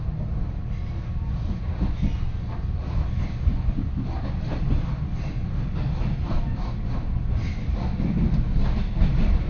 Dadu District, Taichung City - Local Express
from Changhua Station to Chenggong Station, Binaural recordings, Sony PCM D50+ Soundman OKM II
Taichung City, Taiwan